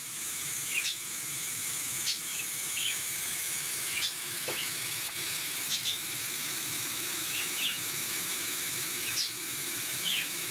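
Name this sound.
toy robot motor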